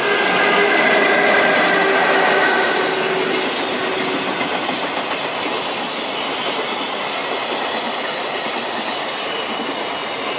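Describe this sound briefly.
EF66 electric locomotive hauling a long container freight train past at speed.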